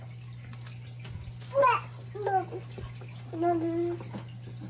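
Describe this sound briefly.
Aquarium filter running with a steady low hum and light water trickle.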